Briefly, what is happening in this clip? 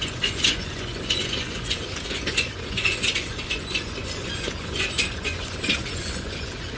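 Irregular light clicks and taps of metal tools being worked, over a low steady rumble of a construction background.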